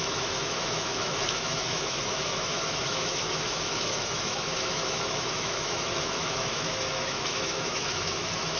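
Lotus root and minced pork cakes sizzling steadily in hot oil in a frying pan while they are turned over to brown on both sides.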